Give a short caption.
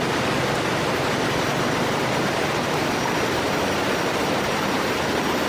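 Steady, even rushing noise that does not change, like running water.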